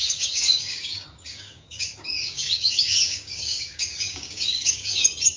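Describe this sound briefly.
Many caged lovebirds chirping and chattering together in a continuous, dense chorus.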